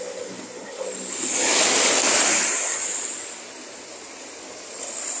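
Small waves washing in over the shallows at the water's edge, a hissing wash that swells and fades twice.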